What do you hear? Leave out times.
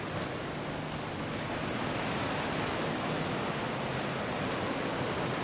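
Steady rush of breaking waves and boat wakes.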